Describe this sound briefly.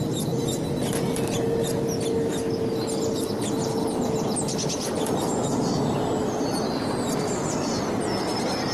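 Small songbirds chirping in quick, high notes over a low, steady background hiss.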